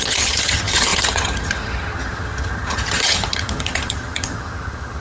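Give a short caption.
Topps Tribute baseball card packs being torn open and their wrappers crinkled, in four loud crackling bursts, with quieter rustling of cards being handled in between.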